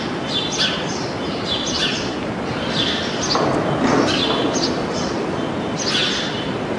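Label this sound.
songbirds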